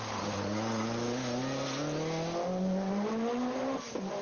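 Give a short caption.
Group B rally car engine accelerating hard: the revs dip.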